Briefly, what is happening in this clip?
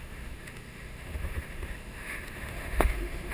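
Mountain bike descending a dirt trail, heard from an onboard camera: wind on the microphone and tyres rumbling over the dirt, with a few sharp knocks and rattles as the bike hits bumps.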